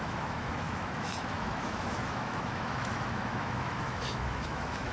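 Steady rushing background noise with a faint low hum underneath and a few brief, soft high-pitched rustles.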